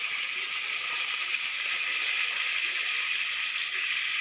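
Raw potato slices frying in hot oil in a kadai: a loud, steady sizzle.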